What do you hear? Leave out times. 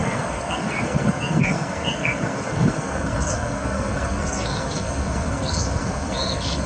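Distant jet engines of a Boeing 767 freighter on its takeoff roll: a steady rumble and hiss that grows louder.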